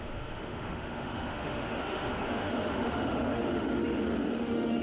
Sound effects > Vehicles
Tram00079080TramPassingBy
city, tramway, field-recording, tram, vehicle, winter